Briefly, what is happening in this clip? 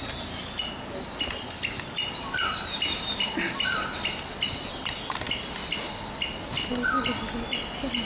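Birds calling in the trees: a steady chatter of short high chirps.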